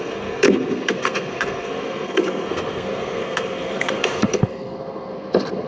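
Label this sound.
furnace parts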